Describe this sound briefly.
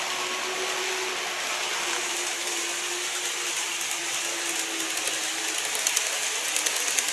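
Model train of the E257 series running along a plastic viaduct track: a fast, dense clicking rattle of its wheels on the rails.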